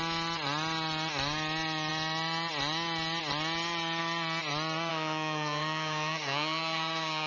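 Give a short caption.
Two-stroke gasoline chainsaw at full throttle, ripping lengthwise through a large teak log.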